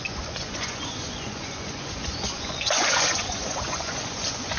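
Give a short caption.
Shallow stream water sloshing and splashing in irregular bursts as someone wades and gropes in it by hand, over a steady trickle.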